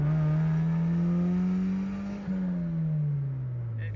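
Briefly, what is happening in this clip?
Turbocharged car's engine heard from inside the cabin while driving.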